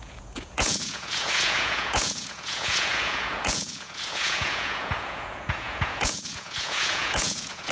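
AR-style rifle fired six single shots, spaced one to two and a half seconds apart with the last two close together. Each shot is a sharp crack followed by a long fading echo. A few fainter sharp sounds fall between the fourth and fifth shots.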